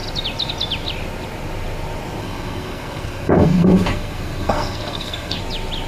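A glass measuring jug set down on a wooden worktop: two sharp knocks about halfway through, then a softer tap a second later. A bird chirps a quick run of short falling notes at the start and again near the end.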